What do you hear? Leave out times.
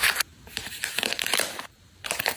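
Silver foil zip pouch crinkling as small wooden sticks are slid into it and it is handled, in a run of short crinkles and light clicks.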